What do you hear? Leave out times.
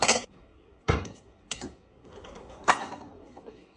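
Glass bowls and ceramic dishes clinking and knocking as they are set on a cabinet shelf and handled in a dishwasher rack.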